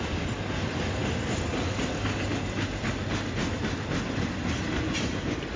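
Double-stack container freight train rolling past: a steady loud rumble of the cars, with the wheels clicking over the rail joints several times a second.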